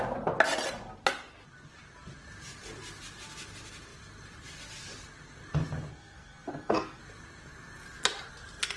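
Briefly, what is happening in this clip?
Diced raw carrots tipped off a wooden board into a non-stick frying pan.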